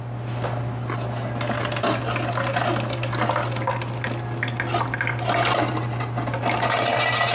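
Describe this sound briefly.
A tiny stainless steel saucepan clinks as it is lifted.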